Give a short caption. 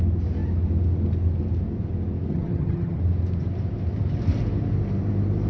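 A city bus engine and road noise heard from inside the moving bus, a steady low drone.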